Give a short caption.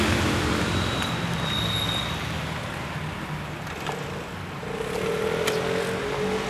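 Street traffic.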